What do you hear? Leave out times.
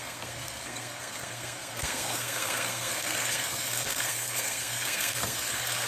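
Diced chicken sizzling in its own juices in a nonstick frying pan, over a steady low hum.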